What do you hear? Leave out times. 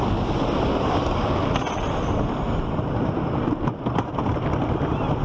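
Wooden roller coaster train running over its track, heard from on board: a loud continuous rumble and rattle with wind rushing over the microphone, and a few faint voices now and then.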